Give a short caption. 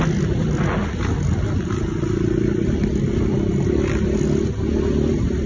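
Motorcycle and quad ATV engines running steadily under throttle at riding speed, heard from a vehicle riding alongside, with occasional short clicks and clatter.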